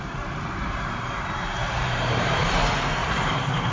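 Low rushing background noise with a rumble underneath, swelling slightly partway through and easing near the end.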